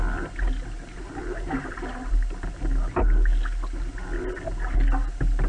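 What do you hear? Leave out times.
Kayak paddle blades dipping and pulling through calm water in irregular splashy strokes, a few sharper splashes among them, with water swishing along the hull and a steady low rumble underneath.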